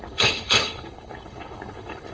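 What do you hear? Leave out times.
Beef kidney stew in tomato sauce boiling in a pot, a faint, steady bubbling.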